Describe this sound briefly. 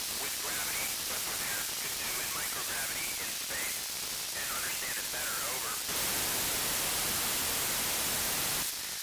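A man's voice on the International Space Station's narrow-FM amateur-radio downlink at 145.800 MHz, received by a software-defined radio, faint and broken under heavy static and too weak to follow.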